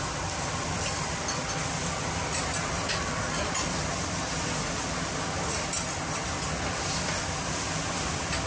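Okonomiyaki cooking on a large steel teppan griddle: a steady sizzle, with a metal spatula clicking and scraping against the hot plate a handful of times.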